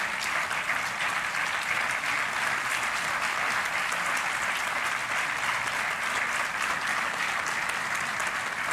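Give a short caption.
Large indoor audience applauding steadily for a gold medal presentation.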